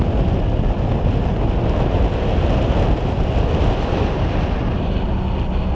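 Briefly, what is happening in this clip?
Steady wind rushing over the microphone on the open deck of a whale-watching boat, with the boat's engine and the sea running beneath it.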